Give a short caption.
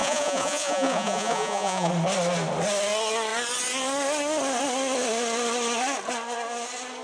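An open-cockpit sports prototype race car's engine revving hard, its pitch climbing and dropping several times as the driver accelerates, shifts and brakes through the slalom turns and cone chicanes.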